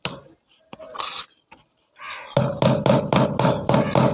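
Claw hammer striking a nail into the plastic top of a motorcycle battery to punch a hole: one knock, then about a second and a half later a run of about ten quick, even strikes, roughly four a second.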